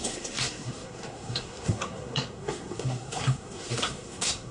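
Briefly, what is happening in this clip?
A series of sharp knocks and clatters, about eight in all, from a metal tortilla press and kitchen utensils being handled on the counter.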